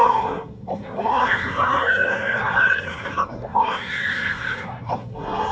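Nine-month-old baby girl crying in long, falling wails, about four in a row with short catches of breath between them.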